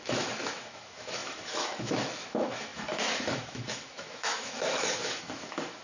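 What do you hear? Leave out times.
Cardboard product box handled and opened by hand.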